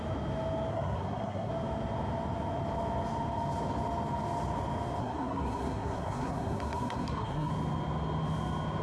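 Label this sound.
metro train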